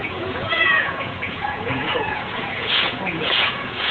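A short animal call about a second in, then a few scratchy strokes of a short grass broom across a dirt yard near the end.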